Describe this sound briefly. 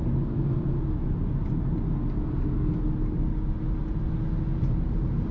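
Inside a BMW cruising at motorway speed: a steady low rumble of engine and tyres on the road surface, with a faint engine hum that shifts slightly in pitch now and then.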